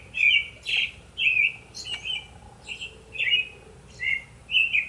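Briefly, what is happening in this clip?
Northern cardinal singing: one short note.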